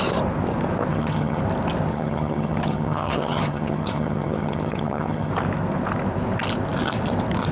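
Close-miked eating by hand: wet chewing and smacking mouth sounds with sharp mouth clicks as mouthfuls of fish curry and rice are taken, coming in short bursts, thickest near the end.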